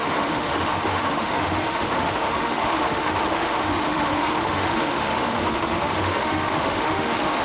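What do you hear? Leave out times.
Steady rain falling: an even hiss made up of many fine drop ticks, without let-up.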